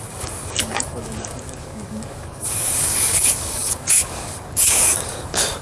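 Aerosol spray can hissing in several squirts: one longer spray about two and a half seconds in, then three short bursts, the sharpest about four seconds in. A couple of small clicks come about a second in.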